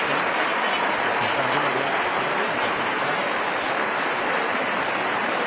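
Audience applause and crowd noise, a steady even din with no breaks.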